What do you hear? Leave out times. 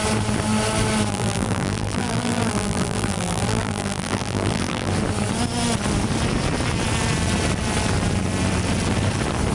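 DJI Phantom 2 quadcopter's four electric motors and propellers buzzing, heard from the GoPro mounted on the drone. The steady hum wavers in pitch now and then as the motor speeds change.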